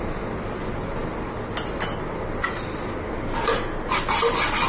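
Steel spoon clicking and scraping against an aluminium baking tin while sauce is spread: a few sharp separate clinks about two seconds in, then a quicker run of clinks and scrapes near the end.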